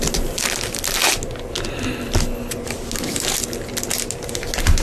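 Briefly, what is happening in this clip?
Plastic trading-card pack wrappers being torn open and crumpled by hand, in irregular crinkling bursts with a few sharp taps.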